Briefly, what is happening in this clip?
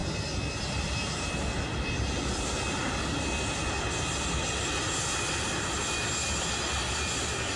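Airliner's engines running loud as the plane passes, a high whine gliding slowly down over a heavy rumble.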